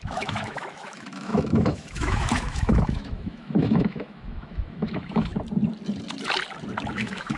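Small rowing dinghy being rowed through shallow water: oars splashing, with irregular wooden-sounding knocks of the oars in their oarlocks and against the hull.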